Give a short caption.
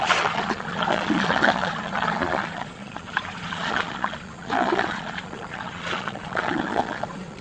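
Two people wading through knee-deep pond water, with irregular splashing and sloshing at each step. A faint steady low hum runs underneath.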